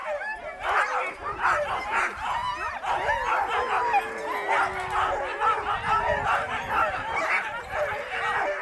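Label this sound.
sled dogs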